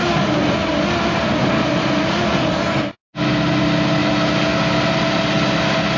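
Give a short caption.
Hyundai HX210AL excavator's diesel engine running steadily under work, with a steady pitched tone over the engine noise.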